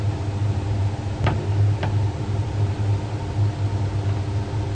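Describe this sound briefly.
A steady low mechanical hum.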